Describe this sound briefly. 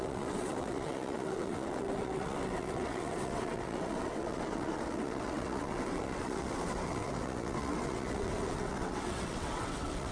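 An R68A subway train enters the underground station.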